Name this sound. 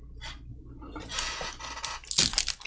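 card pack wrapper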